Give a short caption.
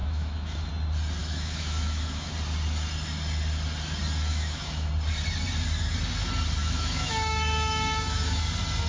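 WDP-4D diesel locomotive's EMD two-stroke engine running with a deep, steady rumble as it pulls the train out, growing louder as it comes up and passes.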